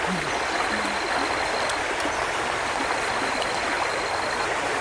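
Steady rush of flowing stream water, with a faint high steady tone that comes and goes.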